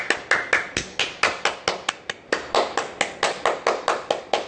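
Hands clapping in a steady, even rhythm of about four to five claps a second, as applause.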